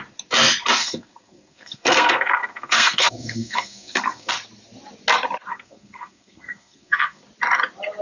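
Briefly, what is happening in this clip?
Irregular small clicks and taps of coloured pencils and hands on a hard desktop, with some rustling of paper.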